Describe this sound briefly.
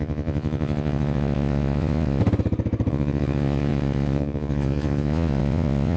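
1988 Honda NX650 Dominator's single-cylinder four-stroke engine running through its stock exhaust under way, its pitch shifting with throttle and gears.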